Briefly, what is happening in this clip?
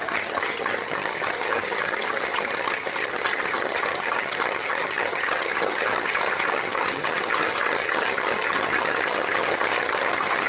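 Audience applauding.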